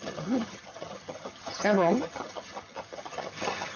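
Domestic pigeons cooing in the loft, quieter than the talk around it, with one short spoken word about two seconds in.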